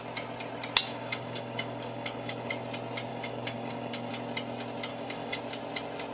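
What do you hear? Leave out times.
Electric oven running.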